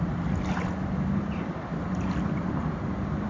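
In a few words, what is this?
lapping waves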